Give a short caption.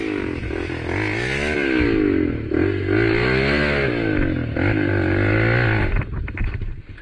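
Motorcycle engine running under way.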